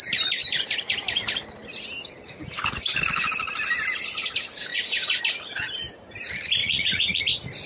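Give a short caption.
A flock of rainbow lorikeets chattering and screeching while they feed: rapid, rasping pulsed calls from many birds at once, overlapping in bouts that keep coming.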